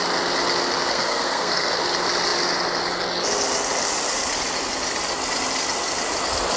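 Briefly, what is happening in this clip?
Pressure washer running, its motor and pump humming steadily under the hiss of a foam cannon spraying thick foam. The spray's hiss shifts in strength a few times.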